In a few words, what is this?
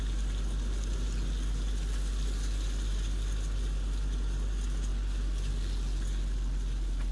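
car engine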